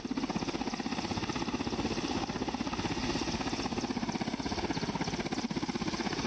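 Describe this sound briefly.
Indian Air Force Mi-17 helicopter hovering low and coming down to land, its rotors and turbine engines running loud and steady.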